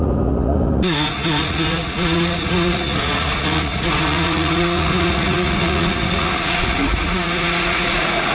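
Motorcycle engines on the move, heard from onboard cameras with heavy wind rush. About half a second in, a low, dense engine note cuts abruptly to a different bike, an orange off-road-style machine, whose engine note is higher, steady and wavering slightly.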